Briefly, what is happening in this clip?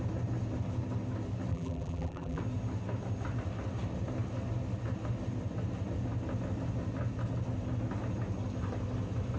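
Electric meat grinder running with a steady motor hum as its auger crushes a bar of soap, with a dense crackle of soap crumbling through the cutting plate.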